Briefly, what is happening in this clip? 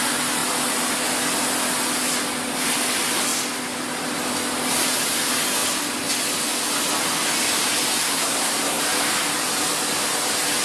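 Factory machinery running: a loud, steady hiss over a steady hum.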